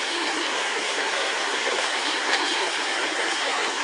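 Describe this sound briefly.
Shallow river rushing steadily over rocks and rapids: an even, continuous sound of flowing water.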